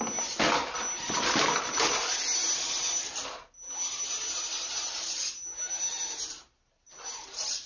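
Axial SCX10 Honcho RC rock crawler's electric motor and geartrain whining in runs of throttle as it crawls. Sharp knocks of its tyres and chassis against the hard plastic boxes come about a second and a half to two seconds in. There is a short stop, then a brief burst of throttle near the end.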